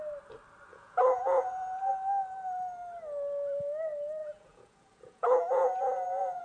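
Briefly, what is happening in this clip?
Coonhound howling at fire trucks.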